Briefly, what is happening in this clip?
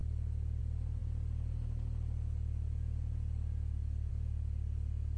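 Ford FG X Falcon XR6 Turbo's turbocharged inline-six started cold through a new 4-inch dump pipe and 3.5-inch cat-back exhaust, middle muffler still fitted.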